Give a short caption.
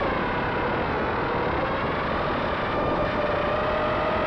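EMAX RS2205 brushless motors and propellers of an FPV racing quadcopter whining in flight.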